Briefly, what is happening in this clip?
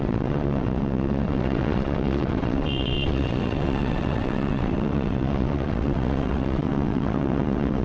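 Steady road and wind noise from riding in a moving vehicle, with wind buffeting the microphone.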